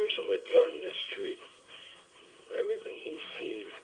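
Speech only: a man talking in a lecture, in bursts with a short pause in the middle.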